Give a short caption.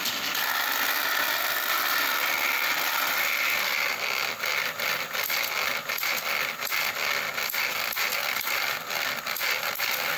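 Small electric motors and gears of battery-powered Plarail toy trains whirring steadily on plastic track, with wheel clicks.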